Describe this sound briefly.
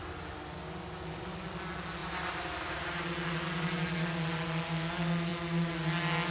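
Quadcopter with four DYS D4215 650kv pancake brushless motors turning 10-inch propellers.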